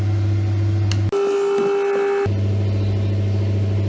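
Steady low electrical hum. About a second in it gives way to a steady, higher single tone lasting about a second, then the hum resumes.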